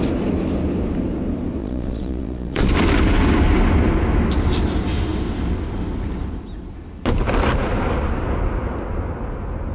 El Maarad, Tarablus, Libanon - oscar niemeyer dome tripoli activation
Activation of the natural acoustics of the 'experimental theater dome' at the Rachid Karami International Fair build designed by legendary Brazilian architect Oscar Niemeyer in 1963.